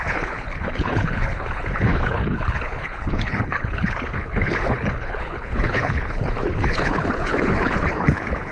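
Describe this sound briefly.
Seawater splashing and sloshing against a surfboard as it is paddled through small waves, heard from right at the water surface, with many irregular splashes over a continuous rush of water.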